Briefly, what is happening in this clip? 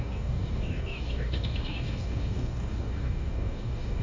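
Birds calling over a steady low background rumble: several long, rapid trills of evenly repeated notes, with short chirps in between and faint, very high fast-pulsing calls.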